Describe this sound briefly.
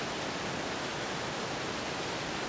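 Small waterfall close to the microphone: a steady, loud rush of falling water.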